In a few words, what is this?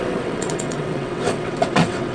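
computer fan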